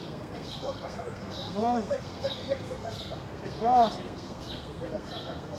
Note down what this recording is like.
Jardim da estrela ambience, brids, people